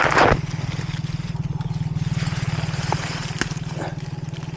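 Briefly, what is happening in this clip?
Shimano SLX DC baitcasting reel being cranked in, a steady rhythmic whirr.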